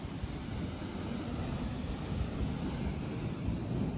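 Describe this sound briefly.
Steady, loud rush of a tall waterfall, about 50–60 feet high, plunging into its pool, heavy in the low end.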